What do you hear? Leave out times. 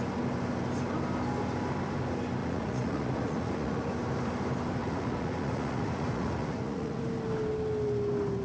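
Nissan Diesel P-U33L city bus's diesel engine running under way.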